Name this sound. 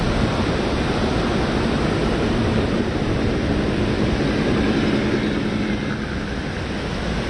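stream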